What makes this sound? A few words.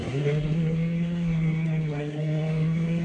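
car engine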